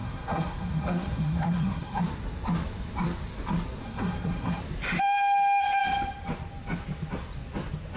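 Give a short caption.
BR Standard Class 2 2-6-0 steam locomotive 78022 working a train.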